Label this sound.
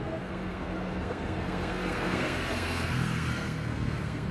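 traffic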